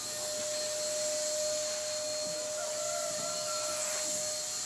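A small electric motor running steadily: a constant whine over a rushing hiss of air.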